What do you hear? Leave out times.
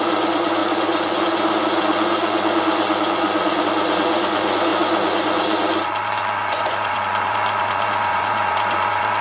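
Homemade metal lathe turning a metal workpiece, the tool cutting and throwing off chips, with a steady motor hum and whine.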